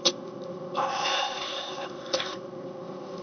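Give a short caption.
Scattered sharp clicks and clacks of plastic toys being handled, including a toy dinosaur.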